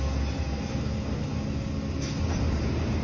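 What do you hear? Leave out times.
Cleereman band sawmill running: a steady machine hum and rumble as the log carriage carries a white oak log into the band saw blade, which cuts it and throws sawdust.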